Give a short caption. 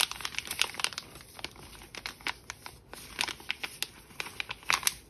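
Packaging being handled and unwrapped, crinkling and tearing in many quick, irregular crackles.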